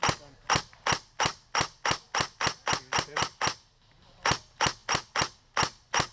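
Airsoft rifle firing rapid single shots, about three a second, each a sharp crack. It fires a string of about eleven, pauses briefly near the middle, then fires about eight more.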